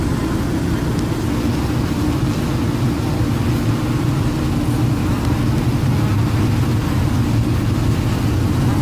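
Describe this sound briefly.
A honey bee buzzing its wings over a steady low outdoor rumble.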